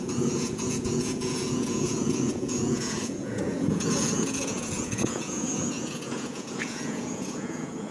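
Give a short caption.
Steady hiss and crackle of a steel bowl of grease melting and starting to boil over an open fire.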